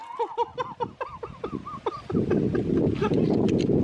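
A bird calling in a quick series of short pitched notes, about four a second, for the first two seconds. Then a low, dense rumble of wind on the microphone takes over.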